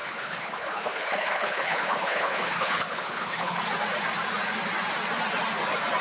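Steady outdoor background noise: an even hiss with a constant high-pitched whine running through it, and one faint tick midway. No monkey calls.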